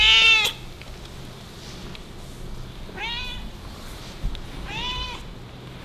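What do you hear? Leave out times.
Orange tabby cat meowing: a short meow.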